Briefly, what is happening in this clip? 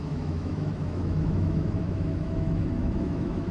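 Outboard-powered speedboats running fast past the shore: a steady engine drone under a broad rush of spray and wind.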